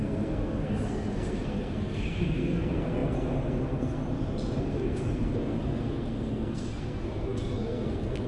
near one of the main entrance gates.
(geek note: SD702 audio technica BP4025)
Berlin, Germany, March 2012